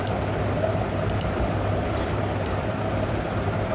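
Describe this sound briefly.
Computer mouse buttons clicking irregularly, often several in quick succession, over a steady low hum.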